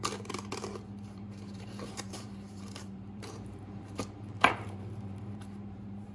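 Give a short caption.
A table knife cutting through a warm hot cross bun's crust and scraping butter onto the cut halves: soft crackles, tearing and scrapes over a steady low hum.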